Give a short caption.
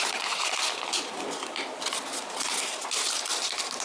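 Origami paper crinkling and rustling as fingers crease and fold it, with many small sharp crackles.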